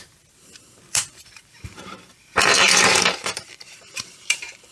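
Hard plastic Playmobil toy parts, a bunk-bed frame and its grille, clicking together as they are snapped into place, with a short rough scrape of plastic on plastic midway. There are a few single sharp clicks.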